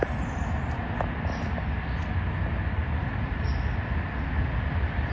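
Steady low outdoor background rumble, with faint short high-pitched chirps now and then and one sharp click right at the start.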